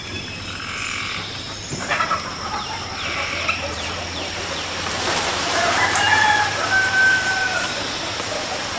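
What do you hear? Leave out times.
Rooster crowing several times, each crow a drawn-out pitched call.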